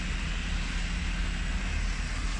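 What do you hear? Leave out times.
Low, steady drone of two Class 66 diesel locomotives' two-stroke V12 engines as they move away, with an even hiss over it.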